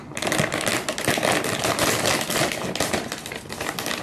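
A foil-lined plastic snack bag of sweet-potato chips being torn open and handled, a busy run of crinkling and crackling that starts about a third of a second in.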